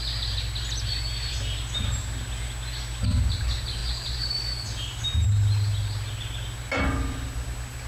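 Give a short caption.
Small birds chirping and trilling throughout.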